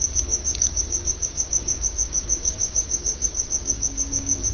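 A cricket chirping faintly in a steady fast pulse, about eight chirps a second, over a low rumble.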